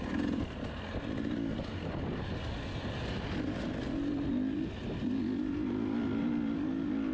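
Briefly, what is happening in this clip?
Enduro motorcycle engine ridden hard, its revs rising and falling constantly with the throttle and gear changes.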